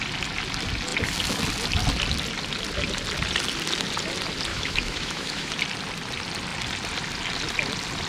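Fish frying in hot oil on a disco griddle: a steady sizzle with many small crackles.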